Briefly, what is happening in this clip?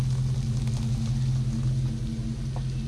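Chevrolet pickup truck engine running, a steady low rumble.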